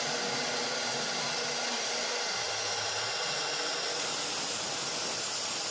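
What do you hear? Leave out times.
CNC router spindle running at high speed with its bit routing through fibreboard: a steady high whine over continuous cutting noise.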